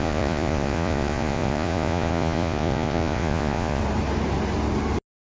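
Tractor-driven paddy thresher running: a loud, steady mechanical drone of the tractor engine and the spinning threshing drum, which cuts off suddenly near the end.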